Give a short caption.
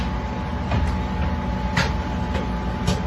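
Microwave oven running with a steady hum while popcorn pops inside.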